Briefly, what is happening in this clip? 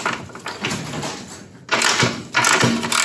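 Metal hand tools working the motorcycle's rear axle hardware, most likely the cotter pin and axle nut: irregular metallic clicks and short scrapes.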